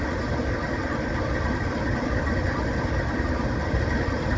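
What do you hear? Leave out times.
GE AC44C6M diesel-electric locomotive's V16 prime mover idling while the train stands waiting for a signal.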